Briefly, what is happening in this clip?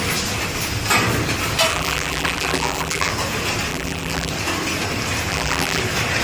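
A steady hiss with a few scattered light clicks and knocks as small puja items are handled on a plate.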